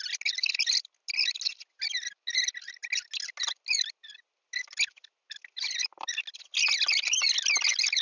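Young women's high-pitched laughter and squeals, choppy with short gaps, louder and more continuous over the last few seconds.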